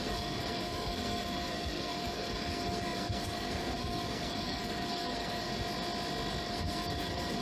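Steady machine hum holding several fixed tones over a faint hiss, with a few soft low bumps from handling.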